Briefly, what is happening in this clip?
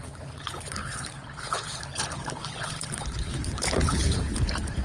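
Kayak being paddled: paddle blades dipping and splashing and water washing along the hull.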